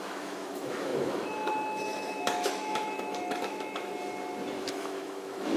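Office elevator machinery heard through closed landing doors: a steady hum, with a faint whine that steps between two pitches for about three seconds midway and a few light clicks.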